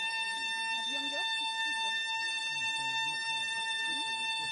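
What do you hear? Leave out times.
A loud, steady high tone held unbroken throughout, with faint wavering pitched sounds beneath it.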